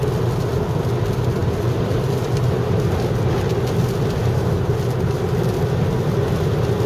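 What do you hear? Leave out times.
Steady drone of a car at highway speed, heard from inside the cabin: engine and tyre noise, with rain on the windshield.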